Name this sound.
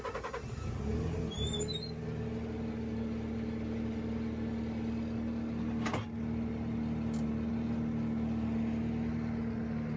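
engine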